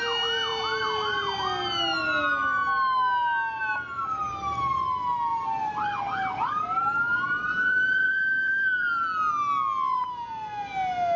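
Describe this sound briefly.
Several emergency-vehicle sirens overlapping as fire engines and other emergency vehicles drive past, mostly long wails that rise sharply and fall slowly, broken by runs of fast yelp.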